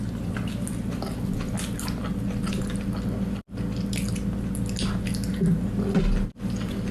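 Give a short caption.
Close-miked eating: chewing and mouth sounds of poori and aloo sabzi, with scattered clinks of a metal spoon and bowls and the squish of bread dipped in curry.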